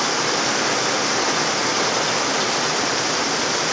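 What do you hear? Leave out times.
Steady rain falling, an even hiss with faint scattered drop ticks.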